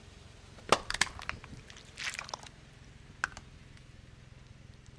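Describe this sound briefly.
A car tyre slowly crushing objects on a hard floor: a run of crackling and snapping as it rolls over plastic bags of water beads.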